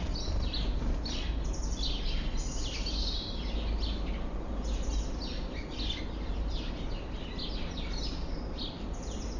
Cologne, An der Linde, Deutschland - Sparrows and tits
Sparrows and tits singing in the garden, enjoying a mild and sunny spring day
Cologne, Germany, 4 March 2014, ~11:00